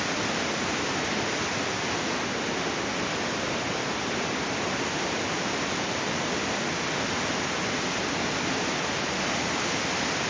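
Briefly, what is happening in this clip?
Waterfall on Hardy Creek rushing steadily, an even hiss of falling water that does not change.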